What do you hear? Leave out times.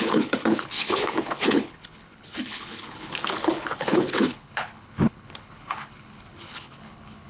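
Plastic single-serve coffee pods clicking and clattering as they are handled and set down one by one on a hard tabletop, in irregular clusters with short quiet gaps.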